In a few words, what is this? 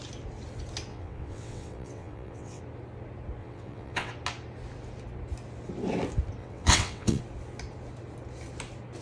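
wheelchair parts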